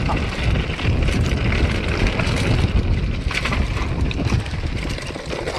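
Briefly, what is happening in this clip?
Hardtail mountain bike descending a gravel and rocky trail: tyres crunching over loose stones, the bike rattling with frequent knocks, and wind buffeting the GoPro's microphone.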